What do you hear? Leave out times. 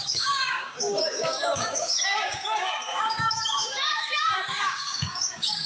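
Basketball bouncing on a hard court during live play, with voices of players and spectators throughout, echoing in a large covered gym.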